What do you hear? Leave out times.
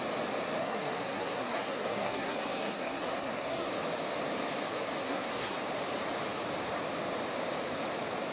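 Steady rush of churning sea water with some wind, an even noise without a break.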